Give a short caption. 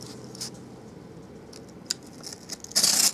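A cardboard case and the trading-card hobby boxes inside it being handled on a tabletop. Cardboard scrapes against cardboard.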